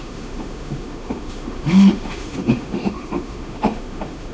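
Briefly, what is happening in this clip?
Eating sounds: a fork clicking and scraping on a china plate while macaroni salad is scooped.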